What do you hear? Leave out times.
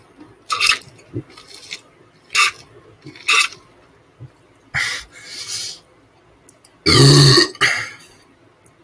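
A man gulping down a drink from a plastic cup.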